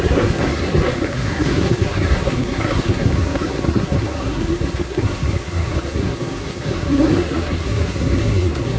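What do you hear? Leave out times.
A moving vehicle's running noise mixed with wind buffeting the microphone: a steady low rumble.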